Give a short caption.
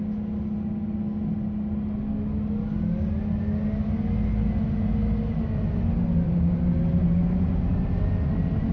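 Scania K270UB bus's five-cylinder diesel engine and driveline heard from inside the passenger cabin while under way, a low rumble with a whine that glides up and down in pitch as it pulls and eases off.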